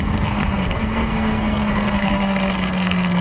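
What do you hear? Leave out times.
Triumph Speed Four's inline-four engine heard onboard.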